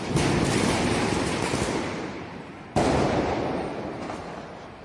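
Fireworks going off: a dense burst of crackling bangs that fades over a couple of seconds, then one sharp loud bang about three seconds in that echoes away slowly.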